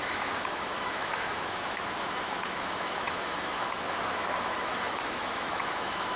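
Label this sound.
footsteps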